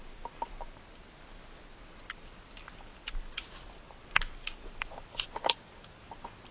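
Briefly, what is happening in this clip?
Scattered sharp pops and cracks of paintball markers firing and balls striking the wooden crate bunkers, growing more frequent.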